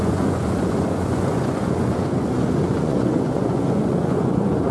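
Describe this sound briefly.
Consolidated PBY Catalina flying boat's two radial engines running steadily on the ground with the propellers turning.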